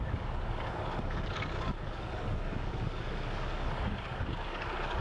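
Wind buffeting the microphone, with the distant running of a pair of approaching diesel locomotives, a Class 33 and a Class 24, underneath.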